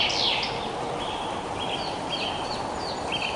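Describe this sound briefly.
Small birds calling in series of short high chirps.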